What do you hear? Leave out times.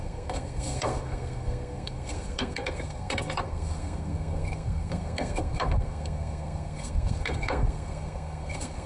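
Irregular metallic clicks and clinks of a wrench being fitted to and turned on hose fittings, with the rustle of hands handling the hoses, over a low steady rumble.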